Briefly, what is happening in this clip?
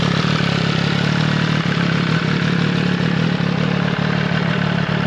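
2014 MV Agusta Rivale 800's inline three-cylinder engine idling steadily in neutral through a QD Exhaust Power-Gun aftermarket exhaust.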